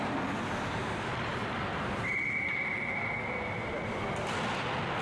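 A referee's whistle sounds in one long, steady blast of about two seconds, starting about two seconds in. Behind it runs the constant background chatter and noise of an ice rink crowd.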